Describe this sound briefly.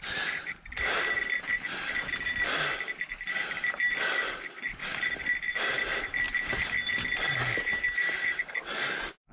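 Hard, groaning breaths of a mountain biker straining up a steep rocky climb, over the clatter and knocks of the bike on rough trail and a steady high-pitched whine.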